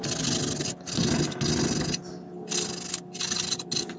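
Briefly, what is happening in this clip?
A sanding sponge rubbed against a small model part in short, irregular strokes, with brief pauses between runs.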